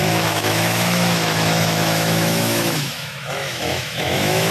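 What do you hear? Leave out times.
Honda GX35 four-stroke brush cutter running at high revs while its spinning nylon line cuts grass.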